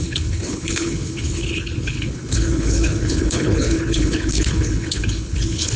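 Someone chewing and crunching food close to the microphone, with scattered sharp clicks over a low rumble.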